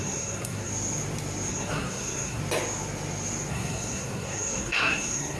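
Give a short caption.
Steel spatulas tapping and scraping on the stainless-steel cold plate of a rolled-ice-cream machine as the frozen mixture is chopped and spread flat. A few separate clicks stand out.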